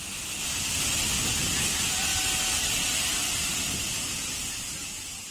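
Waterfall: the steady rush of falling water, fading in at the start and fading out near the end.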